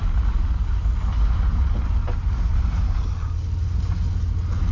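Steady low rumble of a 1970 VW Beetle being towed along, rolling on three wheels with one wheel held by a seized brake.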